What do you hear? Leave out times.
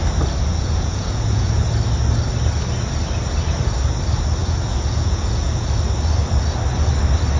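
Outdoor ambience of insects chirring steadily in a high register over a low rumble.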